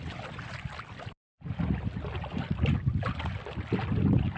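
Wind buffeting the microphone over the wash of water as a small wooden boat moves along a river, gusty and uneven, dropping out completely for a moment about one and a half seconds in.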